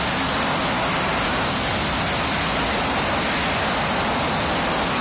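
Steady, loud machinery noise of a sawmill: an even, unbroken din with no distinct knocks or rhythm.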